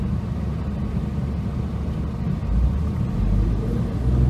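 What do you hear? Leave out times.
Car engine and road noise.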